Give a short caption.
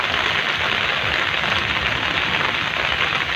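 Steady rain falling on garden shrubs and leaves: an even hiss.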